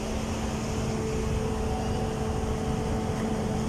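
Steady machine hum with a low rumble and a constant two-note drone, unchanging throughout.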